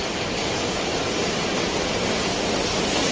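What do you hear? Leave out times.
Steady rain falling on corrugated roof sheeting and tree leaves: an even hiss with faint scattered drop taps.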